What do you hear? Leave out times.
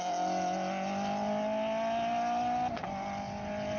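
Rally cars at full throttle on a stage, the engines climbing in pitch and dropping back through gear changes, one pass after another with abrupt changes between them. Some tyre scrub is mixed in.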